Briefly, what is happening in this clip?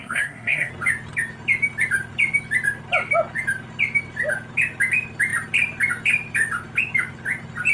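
Yellow-vented bulbuls (trucukan) calling.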